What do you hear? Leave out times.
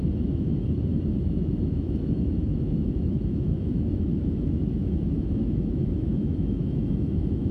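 Airliner cabin noise in flight: the engines and rushing air make a steady, loud low rumble heard from inside the cabin, with a faint, steady high whine above it.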